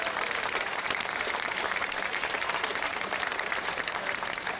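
Crowd applauding steadily, many hands clapping.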